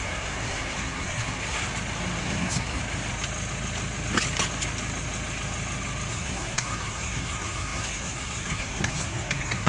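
Car engine idling steadily, heard from inside the cabin with a door open, with a few light knocks from luggage being handled and a louder thump about nine and a half seconds in.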